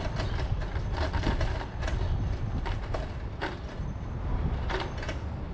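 Bicycle rolling along a paved bike lane: a steady low rumble of tyres and wind on the microphone, with frequent irregular clicks and rattles as the bike goes over the road surface.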